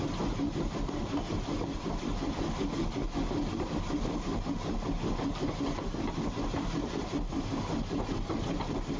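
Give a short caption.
Ex-Hammond Lumber 2-8-2 saddle-tank steam locomotive No. 17 heard right beside its driving wheels while under way.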